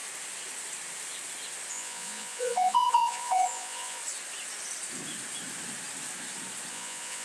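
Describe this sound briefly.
Heavy rain pouring steadily, a dense even hiss.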